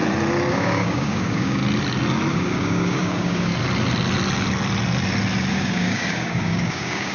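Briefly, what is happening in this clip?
Demolition derby car engines revving and running hard as the cars drive through the mud, their pitch rising and falling again and again.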